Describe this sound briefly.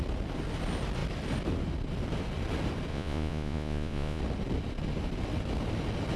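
Steady wind rush buffeting the microphone while riding a Kawasaki Ninja 1000 at road speed, with the motorcycle's engine and road noise running underneath.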